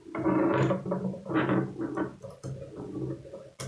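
K'nex plastic pieces being handled and fitted together: irregular small clicks and rattles of plastic parts, with one sharp click a little before the end.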